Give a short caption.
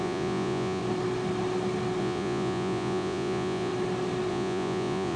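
T-fal air fryer running mid-cook, its fan giving a steady whir with a constant hum tone.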